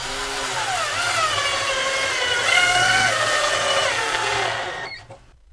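Cordless drill driving a self-drilling drywall screw into a plywood board. Its motor whine shifts in pitch as the screw goes in, then stops near the end.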